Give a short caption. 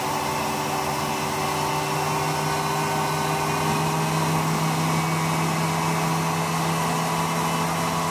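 Ignition test rig spinning a Kawasaki KH400 pickup back plate at high speed, near 10,000 RPM.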